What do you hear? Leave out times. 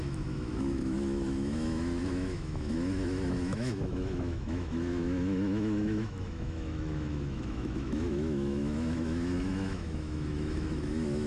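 Dirt bike engine running hard on a trail ride.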